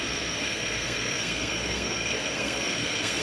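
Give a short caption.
Hurricane rain and wind heard from indoors as a steady rushing noise with a low rumble underneath.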